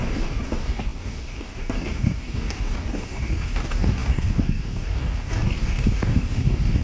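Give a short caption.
Wind buffeting the microphone on a downhill mountain bike ride, mixed with the tyres rolling over a dirt trail covered in dry leaves.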